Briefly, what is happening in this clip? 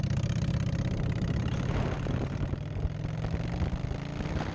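Motorcycle engine pulling away from a stop and accelerating through the gears.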